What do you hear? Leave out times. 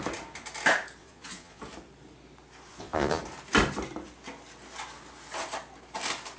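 Kitchen utensils clattering and knocking as they are pulled out of a cabinet and dropped, with plastic items rattling, in irregular clatters with brief pauses between them.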